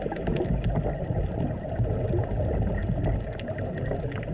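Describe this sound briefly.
Muffled underwater noise picked up by a diver's camera.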